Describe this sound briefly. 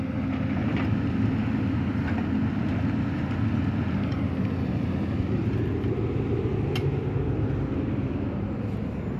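Sumitomo SH300 hydraulic excavator working: its diesel engine runs steadily under load while the hydraulics whine, rising and falling as it digs and swings.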